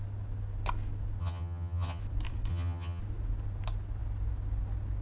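A handful of isolated clicks from working a computer's mouse and keys, spaced a second or more apart, over a steady low hum.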